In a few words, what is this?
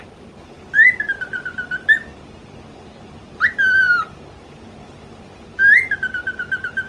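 cockatiel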